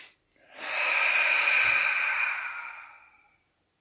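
A man's audible breathing during a breathing exercise: a soft breath ends just after the start, then about a second in comes a long, louder breath, most likely the breath out, that fades away over about two and a half seconds.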